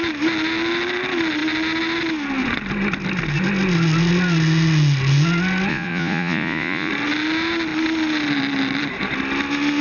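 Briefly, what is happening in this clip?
Onboard sound of a Formula Student race car's engine at racing speed. The revs keep rising and falling as the car accelerates and brakes through the cone-lined corners.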